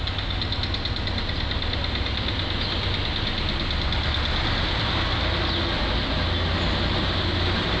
Beigan Township, Lienchiang County - small village in the morning
In front of the temple, A small village in the morning, the distant sound from Construction
14 October 2014, 07:25